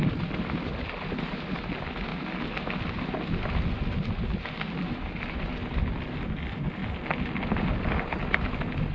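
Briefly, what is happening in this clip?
Mountain bike, a 2020 Kona Mahuna 29er, rolling down a loose gravel dirt road. Its tyres make a steady crunching rumble, with scattered sharp clicks and rattles from stones and the bike over the bumps.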